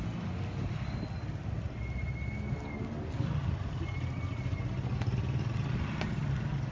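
Steady low rumble of street traffic or a nearby vehicle engine, with a single sharp click about six seconds in.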